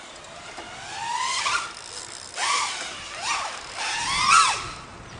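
FPV quadcopter's brushless motors and propellers whining, the pitch climbing and dropping with the throttle. There is a slow rise at first, then three quick sharp revs, the last and loudest about four and a half seconds in.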